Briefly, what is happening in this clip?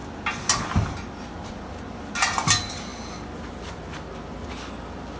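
Metal muffin tin clanking and rattling as a dog noses at it to get treats out from under tennis balls.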